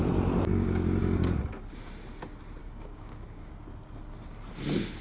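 Engines idling in traffic: a loud, steady low engine drone that stops abruptly a little over a second in, leaving quieter engine and traffic sound.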